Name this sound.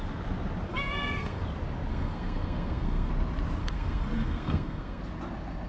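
cat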